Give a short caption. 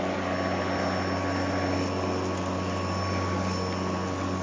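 Snapper SP60V 60-volt brushless cordless push mower running with the blade engaged.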